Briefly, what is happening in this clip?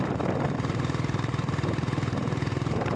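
Steady engine hum and road noise of a moving vehicle, heard from on board.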